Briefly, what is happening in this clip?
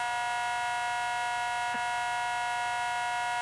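Steady electrical hum made of several fixed tones.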